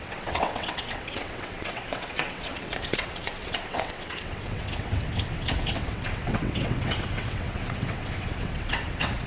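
Fennec fox faintly chewing and crunching superworms and carrot pieces from a stainless steel bowl, heard as many small irregular clicks and crunches.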